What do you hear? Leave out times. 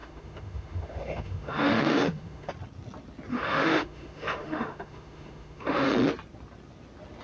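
Cornstarch being eaten by the handful close to the microphone.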